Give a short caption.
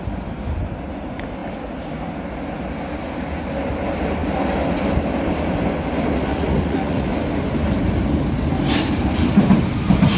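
A Berlin U-Bahn train passing: the wheel-on-rail rumble builds up, brings a few sharp clicks and high whines that fall in pitch.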